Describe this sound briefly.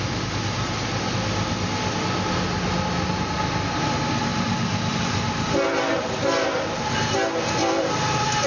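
BNSF diesel freight locomotive approaching with its engine running.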